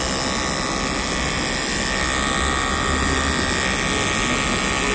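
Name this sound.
electric trimmer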